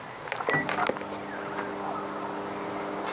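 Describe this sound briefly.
LG microwave oven running with chip bags inside.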